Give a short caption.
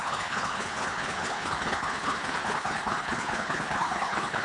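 2003 Kawasaki VN1500 Nomad's V-twin engine firing up abruptly and running at a loud, steady idle.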